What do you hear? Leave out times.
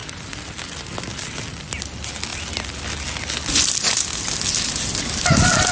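Wood fire crackling and popping under a grill.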